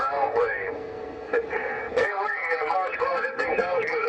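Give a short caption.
Voices of distant stations coming through a Uniden Grant LT CB radio's speaker on channel 11. The voices are thin and too garbled to make out, with steady tones under them and frequent static crackles.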